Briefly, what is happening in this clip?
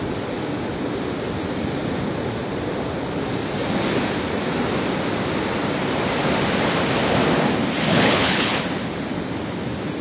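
Cyclone-driven storm surf breaking against a pier and the shore: a continuous rushing wash of waves that swells and eases.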